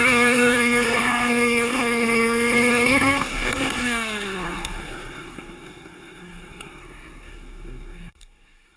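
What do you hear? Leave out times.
Snowmobile engine running, with revs rising and falling. After a sudden break it runs strong and steady at speed.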